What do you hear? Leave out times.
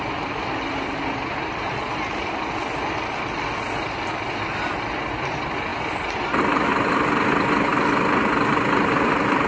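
Heavy diesel engine idling steadily with a constant hum, like a fire engine standing by with its pump running.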